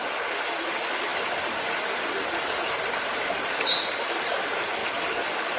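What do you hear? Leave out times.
Shallow creek water running steadily over rocks.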